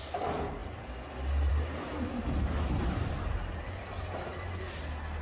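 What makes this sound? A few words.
garbage truck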